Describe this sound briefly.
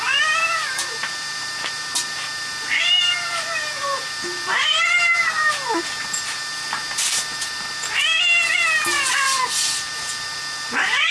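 Calico cat meowing repeatedly.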